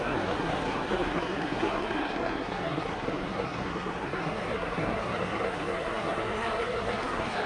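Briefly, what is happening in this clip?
Boeing AH-64D Apache attack helicopters running, with twin turboshaft engines and rotors giving a loud, steady helicopter noise.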